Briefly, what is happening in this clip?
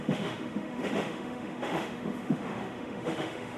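Running sound inside a KiHa 2200-series diesel railcar on the Kanto Railway Joso Line: a steady diesel and running-gear hum under the clickety-clack of wheels over rail joints.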